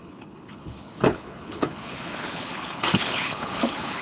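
Car passenger door opened with a thump about a second in, followed by a rising rustle with clicks and knocks as a person climbs into the seat.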